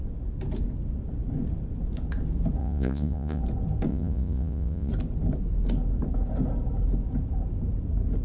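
Handling noise of the Synology DS416 NAS's black plastic front cover being lifted and fitted over the drive bays: scattered sharp plastic clicks and taps, bunched in the first six seconds, over a steady low rumble.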